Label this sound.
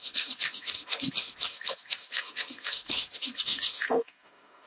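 sharpening stone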